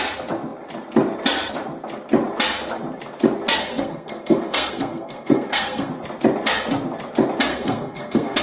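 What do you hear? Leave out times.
Vintage single-cylinder stationary engine with twin flywheels running, with a continuous clatter of valve gear and rods.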